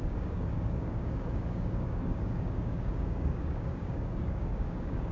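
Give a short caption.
Steady low rumble of a car cruising at motorway speed, heard from inside the cabin.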